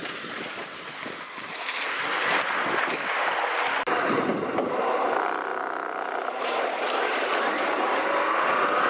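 Lada Niva engine running under load as the 4x4 climbs a steep muddy slope, its pitch wavering up and down and the sound growing louder after about two seconds.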